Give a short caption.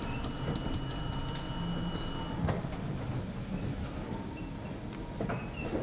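R42 subway car running along elevated/open-cut track with a steady rumble and a few sharp wheel clacks over rail joints and switches.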